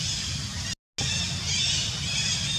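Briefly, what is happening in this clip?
Outdoor ambience.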